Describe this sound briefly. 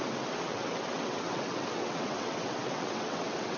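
Mountain stream rushing over boulders in small cascades: a steady, even rush of water with no breaks.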